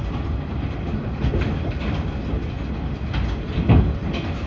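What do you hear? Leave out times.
Hail falling steadily: a dense rattle of hailstones striking the ground.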